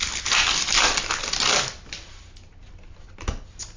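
Trading-card pack wrapper crinkling as it is handled and torn open, for about two seconds, followed by a couple of faint clicks.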